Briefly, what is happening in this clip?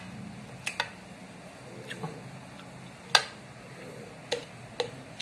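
A metal spoon and fork clinking against a white ceramic bowl while food is cut and scooped.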